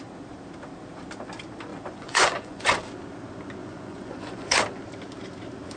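Sharp clicks and knocks of hard plastic toy parts being handled: three loud ones, two close together about two and a half seconds in and one near five seconds, with light ticking between.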